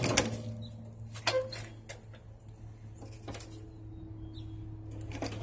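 A brick being worked against a steel walk-behind mower deck: a sharp knock with a short ring right at the start, then scattered clicks and scrapes, under a steady low hum.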